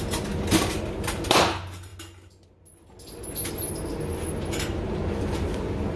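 Gunshots from other shooters on an indoor firing range: two sharp reports a little under a second apart, about half a second in, the second louder and followed by a fading echo.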